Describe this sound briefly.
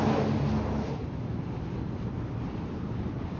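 Wind turbine running close up: a steady low hum with a regular swooshing pulse as the blades pass.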